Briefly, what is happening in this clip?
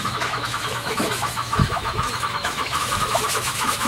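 Hands stripping and snapping fresh pumpkin stems and leaves: a rapid crackly scratching and rustling with a few sharper snaps, over steady background chirping.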